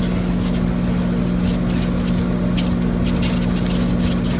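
Metal fork scraping and mashing into the soft flesh of a baked potato on a foam plate: faint, irregular soft scrapes and taps over a steady low hum.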